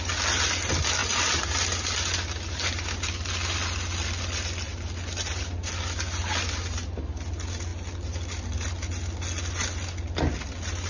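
Kraft packing paper and tissue paper rustling and crinkling as they are handled and pulled away from a shipped potted plant, with a couple of sharp clicks near the end and a louder rustle just after. A steady low hum runs underneath.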